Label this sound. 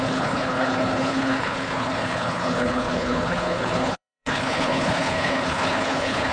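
crane engine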